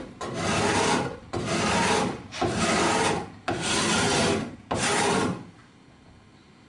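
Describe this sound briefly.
Steel card scraper scraping a wooden board.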